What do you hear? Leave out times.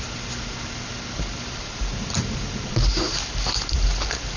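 Foil wrapper of a baseball card pack being torn open and crinkled.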